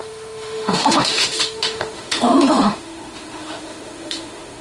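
Boston terrier tugging on a rope toy, making two short noisy bursts of sound about a second and two and a half seconds in, with a few sharp clicks.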